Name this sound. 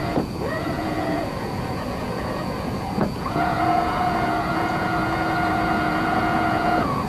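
trolling motor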